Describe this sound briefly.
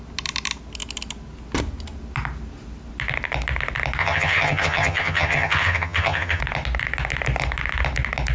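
Typing on a Zuoya GMK67 mechanical keyboard with KTT Kang White linear switches, XDA keycaps and a three-layer tape mod, built to sound thocky.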